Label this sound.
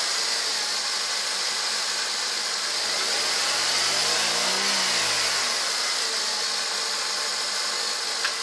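car engine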